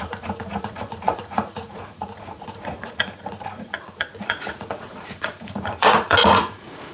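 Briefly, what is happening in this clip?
Light clicks, taps and metallic clinks of a Super Jolly chainsaw grinder's wheel cover and wheel being taken off by hand for a wheel change.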